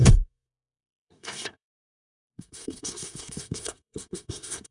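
A heavy thump, then a brief swish, then a marker pen scratching across paper in a run of quick writing strokes, ending in three short separate strokes.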